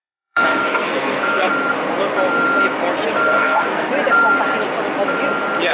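A vehicle's reversing alarm beeping steadily, about once a second, each beep half a second long, over people talking. It starts about half a second in, after a brief silence.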